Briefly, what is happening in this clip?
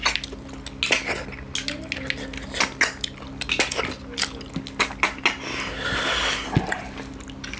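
Close-miked eating by hand from ceramic plates: frequent small clicks and clinks of fingers, food and snail shells against the plates, with mouth and eating noises. A steady low hum runs underneath.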